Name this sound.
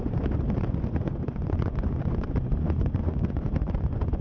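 motorcycle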